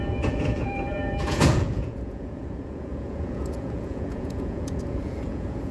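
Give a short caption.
E531-series commuter train heard from inside a passenger car.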